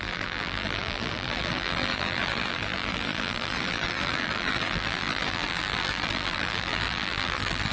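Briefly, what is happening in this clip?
Rainy street ambience: a steady hiss of rain and car tyres on wet roads.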